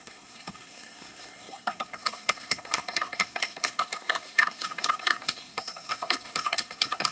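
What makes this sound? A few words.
knife on bamboo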